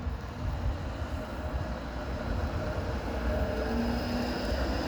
Soundscapes > Urban
A tram passing the recorder in a roundabout. The sound of the tram accelerating can be heard. Recorded on a Samsung Galaxy A54 5G. The recording was made during a windy and rainy afternoon in Tampere.